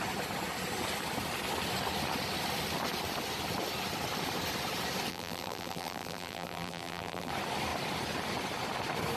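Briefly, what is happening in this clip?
A boat's engine running steadily under way, a low hum under the rush of water along the hull.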